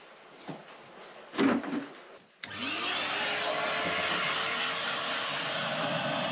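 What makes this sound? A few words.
vacuum cleaner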